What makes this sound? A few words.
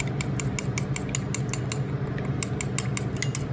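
spoon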